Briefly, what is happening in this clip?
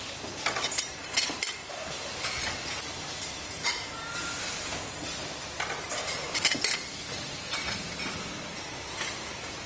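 Factory machinery running with a steady hiss and frequent irregular metallic clanks and knocks: metal water bottles being handled and pressed in bottle-forming machines.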